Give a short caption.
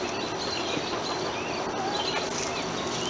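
Steady hum of a greenhouse exhaust fan, with a high insect chirp repeating evenly throughout and a few short calls from hens as they peck at scraps in a straw-filled compost ring.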